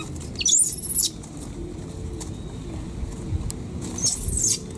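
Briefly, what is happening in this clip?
Baby macaque calling: two short coos that bend up and down in pitch, and several brief, very shrill squeals.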